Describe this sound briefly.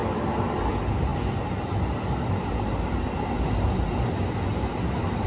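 JR Kyushu 787-series electric express train pulling out of the station. A steady hum while it stands.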